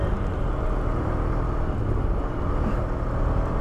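Motorcycle running on the road with steady wind and road noise buffeting the GoPro's microphone while riding.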